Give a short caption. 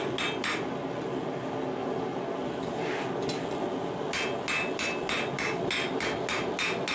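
Hand hammer striking a red-hot steel spoon blank on an anvil, forging the spoon.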